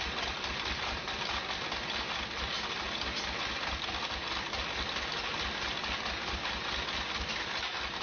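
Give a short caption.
Large band sawmill's machinery running steadily: a constant mechanical drone with a fast low throb underneath.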